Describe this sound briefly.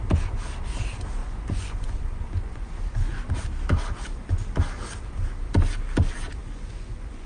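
Pen stylus scratching and tapping on a graphics tablet in short, irregular strokes while sketching, faint.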